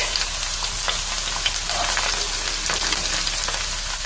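Hot oil sizzling in a frying pan around slices of cumin-marinated pork loin, a steady hiss with scattered sharp crackles and pops.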